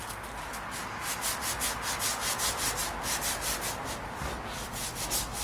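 220-grit sandpaper on a hand sanding block rubbed back and forth over cured gelcoat on a fiberglass boat hull, a rhythmic scraping of about four strokes a second. It is dry sanding to cut down a freshly applied gelcoat patch.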